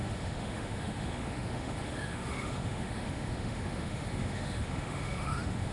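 Steady low rumble of wind on the microphone over open water, with faint bird calls of short sliding chirps about one and a half seconds in and again about four and a half seconds in.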